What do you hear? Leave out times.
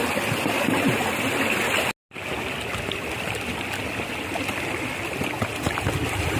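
Water splashing and trickling steadily as water and small fish are scooped by plastic mug out of the belly of a lifted bamboo-framed lift net.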